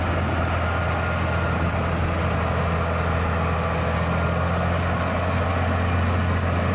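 Heavy diesel engine of a Scania truck hauling two loaded side-tipper trailers, running steadily with a deep, even hum.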